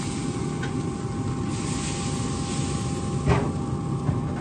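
Pellet grill running with its lid open: a steady rumble and hiss from its fan and fire, with a faint steady whine. A light knock about three and a half seconds in.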